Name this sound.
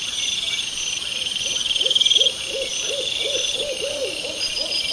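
insects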